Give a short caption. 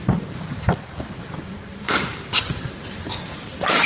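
Badminton rackets striking the shuttlecock in a rally.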